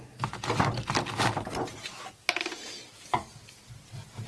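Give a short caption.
Hand-tool work on a pine board: clicks and knocks as a chisel is taken up and set against the wood.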